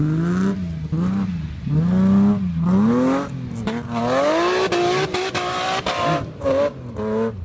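Nissan Patrol GR off-road racer with a BMW M3 engine, revving hard under load as it climbs a steep bank. The pitch rises and falls with each throttle blip and climbs highest in a long rise about two and a half to six and a half seconds in, then gives two short blips near the end.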